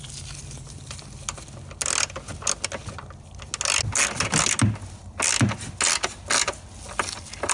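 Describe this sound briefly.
Ratchet wrench on a socket extension clicking in short runs as a bolt is worked, mixed with knocks and rattles of tools and plastic parts being handled.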